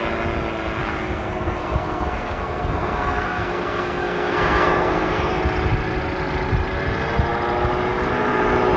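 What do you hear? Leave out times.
Air Command gyrocopter's engine and pusher propeller running in flight, a continuous buzzing engine note whose pitch wavers up and down.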